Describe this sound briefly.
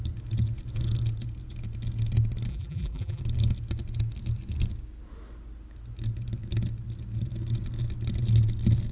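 Paper clip nails scratching and tapping on a microphone's metal mesh grille.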